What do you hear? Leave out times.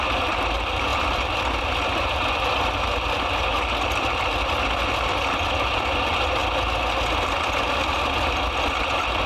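305 sprint car's V8 engine running steadily at speed on a dirt track, heard from inside the open cockpit as a constant, loud din of engine and wind.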